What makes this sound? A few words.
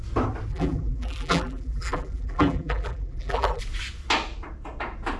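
metal clanks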